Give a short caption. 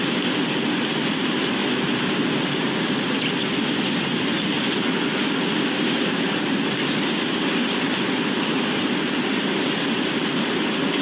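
Ambient outdoor soundscape.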